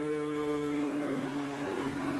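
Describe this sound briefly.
BMW E46 M3's S54 inline-six with an aftermarket Top Speed muffler, heard inside the cabin, accelerating hard through the gears. Its pitch climbs and drops at each upshift, over two separate pulls.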